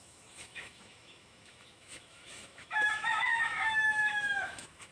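A rooster crowing once, a single call of nearly two seconds that dips in pitch at the end, preceded by a few faint clicks.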